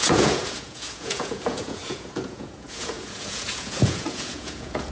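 Bubble wrap rustling and crinkling as a boxed vinyl figure is lifted out of a shipping box and unwrapped, loudest just after the start, with another sharp rustle about four seconds in and small crackles in between.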